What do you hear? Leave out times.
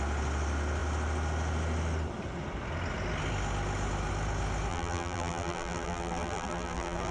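First-generation Dodge Cummins 5.9-litre inline-six turbodiesel pickup driving under load.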